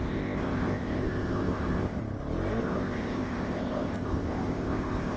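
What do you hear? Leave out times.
An off-road vehicle's engine revving hard through donuts and slides: it holds high, eases off briefly and climbs back a few times.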